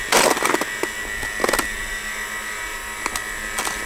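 Steady faint whine and hum from the A-10's twin JetCat model jet turbines running at low speed in their cooldown ('slow down') phase, fuel pumps off. A few brief rustles break in, the first right at the start and the last near the end.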